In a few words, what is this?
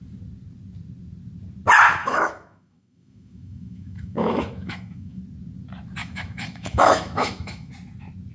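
dog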